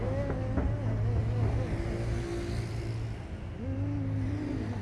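City street traffic, led by the steady low running of a city bus engine close by, with cars passing. Two short stretches of a wavering voice sound over it, about a second in and near the end.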